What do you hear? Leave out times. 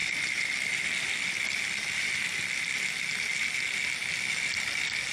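N gauge model locomotive running along the track: the small electric motor's steady whine with the rattle of wheels on rail.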